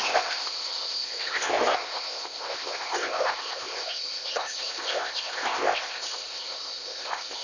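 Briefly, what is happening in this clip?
Lakeside nature ambience: a steady high-pitched insect drone, with short calls scattered irregularly over it, a few of them louder and sharper.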